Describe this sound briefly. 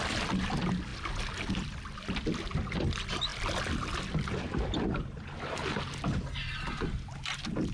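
Water splashing and sloshing as a snorkeler swims up alongside a fiberglass boat, with water lapping against the hull and irregular sharp splashes and knocks throughout.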